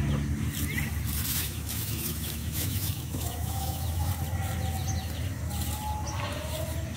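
Bali cow grazing: faint crackly tearing sounds now and then as it crops and chews the grass, over a low steady rumble. Faint wavering bird calls sound in the background through the middle and latter part.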